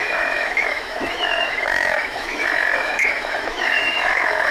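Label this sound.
frog chorus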